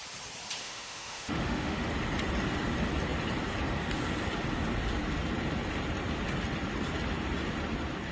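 Heavy rain falling as a steady hiss. About a second in it changes abruptly to a louder downpour with a strong low rumble.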